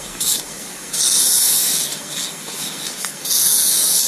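Aerosol spray paint can hissing as white paint is sprayed onto a wall: a short puff, then two sprays of about a second each.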